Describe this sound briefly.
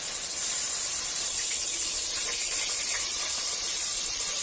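A piece of fish frying in hot oil in a kadai: a loud, steady sizzle.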